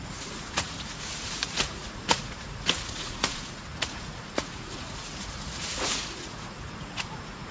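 Napier grass being cut by hand: a string of sharp cuts through the stalks, roughly one every half second, with a longer rustle of the leaves about six seconds in.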